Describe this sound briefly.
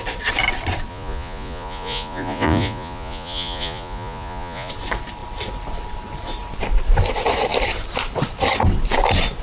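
Knives slicing and trimming raw beef on wooden cutting boards: irregular cutting and scraping strokes with light taps of the blade on the wood.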